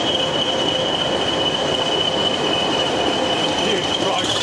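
Two English Electric Class 20 diesel locomotives working in tandem, heard from a carriage behind them: the hard-working engines with a steady high whistle that rises in pitch near the end.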